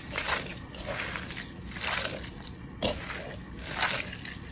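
A hand kneading and squeezing raw minced beef mixed with grated onion, potato and herbs in a bowl, giving a run of soft, irregular wet squishes.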